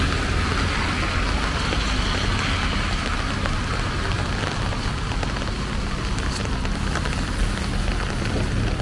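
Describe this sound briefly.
Steady rain falling on a wet street, with a low rumble underneath.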